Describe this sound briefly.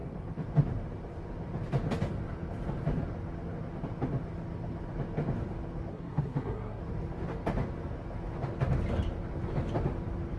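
Inside a JR East 211 series 3000-subseries electric train car on the move: a steady rumble of the running gear with irregular clicks of the wheels over rail joints.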